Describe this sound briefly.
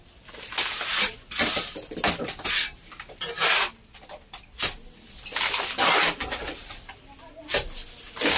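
Plastering trowel scraping and spreading cement plaster on a wall in repeated strokes.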